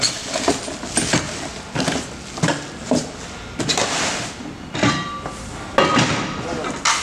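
Unpacking and handling noise: cardboard box flaps and bubble-wrapped parts rustling and crinkling, with a string of knocks and clinks as metal brake parts and small boxes are set down on a table. The sharpest knock comes about two-thirds of the way through.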